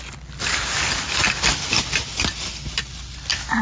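Plastic-packaged craft supplies and paper packs crinkling and rustling as they are handled and shuffled. Irregular sharp clicks and taps run through the rustling.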